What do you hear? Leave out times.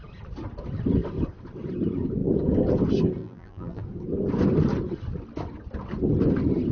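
Wind buffeting the microphone over water slapping against a small boat's hull, rising and falling in gusty surges, with scattered short knocks.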